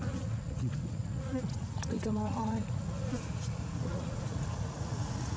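Steady insect buzzing, like flies droning close by. A few short pitched calls come about halfway through.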